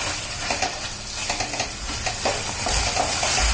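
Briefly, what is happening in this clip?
Wooden spatula breaking up and stirring cooked rice into a sizzling beetroot masala in a stainless steel kadai: irregular scrapes and knocks of wood on steel over a steady sizzle.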